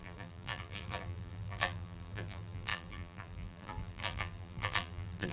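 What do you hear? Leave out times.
Ratchet wrench clicking in short, irregular runs as a 19 mm castle nut is run down on its stud, with small metal clinks of the tool against the steering knuckle.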